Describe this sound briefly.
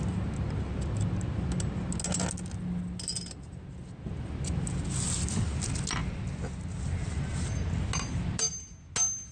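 A steady low hum with light clicks and handling rustle.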